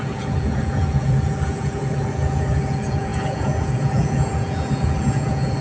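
Cabin noise of a moving bus: a steady low rumble of engine and tyres on the road, with a thin, even hum running through it.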